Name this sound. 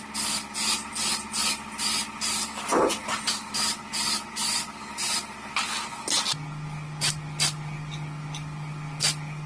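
spray can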